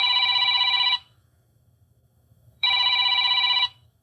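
Telephone ringtone for an incoming call, ringing twice. Each ring lasts about a second, and the two are a little under two seconds apart.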